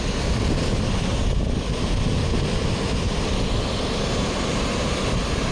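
Wind buffeting the microphone, a steady rush with a fluctuating low rumble.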